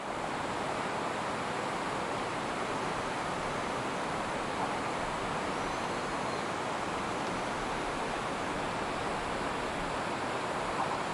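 Steady rushing of a rocky river's rapids in a gorge, fading in at the very start and then holding an even level.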